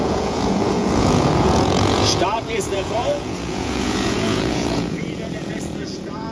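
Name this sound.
motorcycle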